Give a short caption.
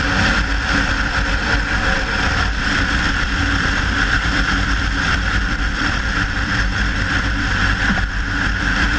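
Steady wind rush and tyre-on-road noise from a Hyundai Veloster Turbo driving at speed, picked up by a camera mounted low beside its front wheel. A heavy low rumble holds even throughout, with no revving.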